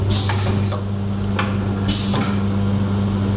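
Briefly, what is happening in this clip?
Pneumatic form-fill-seal pouch packing machine running.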